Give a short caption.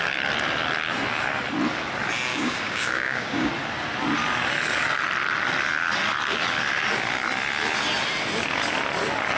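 Several enduro dirt-bike engines revving as riders climb a hillside track, the buzz swelling and fading as each bike passes in turn.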